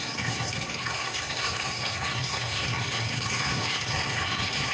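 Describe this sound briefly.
Cooking oil heating in an aluminium pot.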